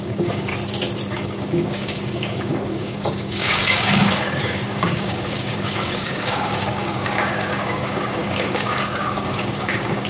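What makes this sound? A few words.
deep frying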